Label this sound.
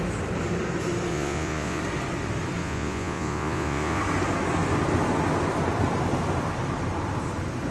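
vehicle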